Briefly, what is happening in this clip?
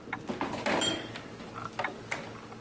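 Coil of 14 gauge sterling silver wire being handled and unwound: a series of light metallic scrapes and clinks.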